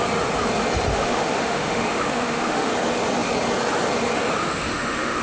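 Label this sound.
hair dryer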